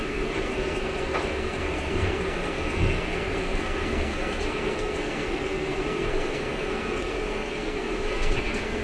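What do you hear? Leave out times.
Cabin noise of an Ikarus 412 trolleybus under way.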